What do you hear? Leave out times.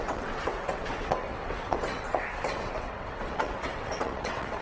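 Railroad passenger coaches rolling past close by, their steel wheels clicking and clanking irregularly over rail joints above a steady low rumble.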